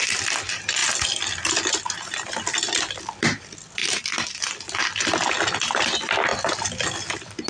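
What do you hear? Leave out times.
Dyed, reformed (paste-made) gym chalk blocks being snapped and crumbled by hand: dry crunching in repeated bursts, with a few sharp snaps as pieces break off.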